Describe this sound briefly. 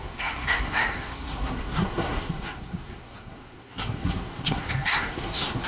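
A Chihuahua puppy and a Maltese play-fighting, with dog panting and small dog noises over scuffling and clicks.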